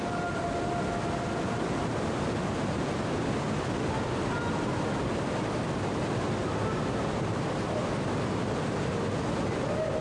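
Steady, loud rush of the Trümmelbach Falls, an underground glacier-fed waterfall pouring through the rock gorge. Faint voices come through now and then.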